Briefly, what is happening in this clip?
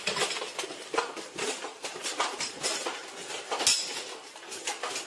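Soldier's kit and weapon clinking and rattling with quick footsteps as he hurries along a hard corridor floor.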